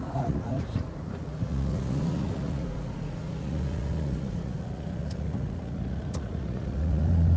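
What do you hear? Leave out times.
Car driving along a lane, heard from inside the cabin: a steady engine hum with road noise.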